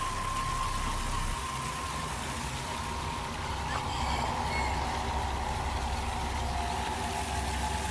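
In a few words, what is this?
waterfall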